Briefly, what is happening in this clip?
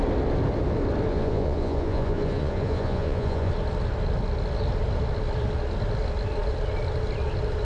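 Street traffic heard from a moving bicycle: a steady low rumble of wind on the microphone under the steady hum of nearby motor vehicles.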